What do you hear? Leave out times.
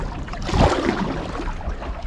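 Canoe paddle strokes in lake water.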